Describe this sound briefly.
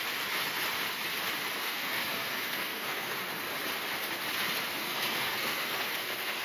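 Hailstones and heavy rain pelting down onto wet concrete and foliage: a loud, dense, steady hiss of impacts.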